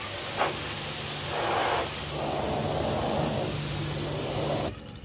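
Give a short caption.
Btali 2200HPW commercial pressure washer spraying through a wheeled under-chassis cleaner: a steady high-pressure water hiss over the wet car underbody and paving, with the machine's low hum beneath.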